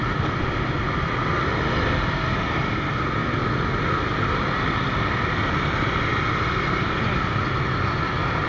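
A small motorbike engine running steadily at cruising speed, heard from the rider's seat, with the even hum of the surrounding motorbike traffic.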